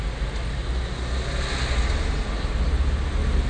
Zhongshan E. Rd., Sihu Township - at the intersection
The main lively area of the village, traffic Sound, Bird sound
Yunlin County, Taiwan, 8 May 2018